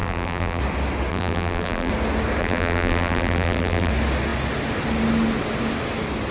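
A steady low outdoor rumble with hiss that swells about three to four seconds in and eases off just before five seconds, with a faint hum near the end.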